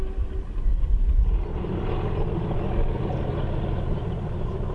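Train horn sounding one short low note of about a second, followed by the steady rumble of the train running; a second low note starts right at the end, the first half of a two-tone horn.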